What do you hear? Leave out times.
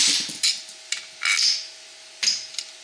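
Bolts being wrenched out of the crankcase cover of a 17 HP Briggs & Stratton engine.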